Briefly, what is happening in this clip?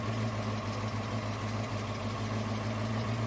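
Classic Ford's engine idling with a steady, even low hum.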